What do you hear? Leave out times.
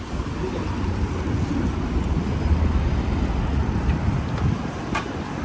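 Wind buffeting the microphone of a camera carried on a moving bicycle, over city traffic and street noise.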